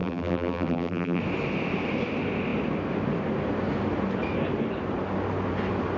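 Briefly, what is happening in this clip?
Tokyu 5000 series electric train running through a subway tunnel, heard inside the passenger car: a steady rumble of wheels and motors with a low hum.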